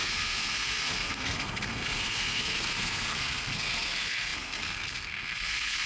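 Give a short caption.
Skis sliding and carving on packed snow during a downhill run.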